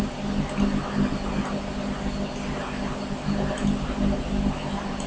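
Low steady hum from the recording background, with a few faint scattered clicks.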